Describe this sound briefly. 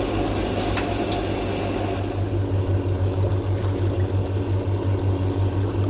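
Tefal Washboy portable washing machine running its first rinse cycle, the motor humming steadily while it agitates the rinse water and tea towels in the tub.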